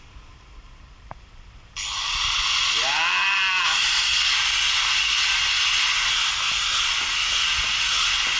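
Hitachi electric angle grinder switched on about one and a half seconds in, then running unloaded with a steady high hiss and whine. About a second after it starts, a man gives a loud shout over it, his voice rising and then falling.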